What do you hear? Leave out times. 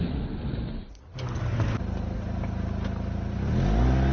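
A car engine running as the car rolls slowly over objects, its pitch rising and falling several times across a series of short clips.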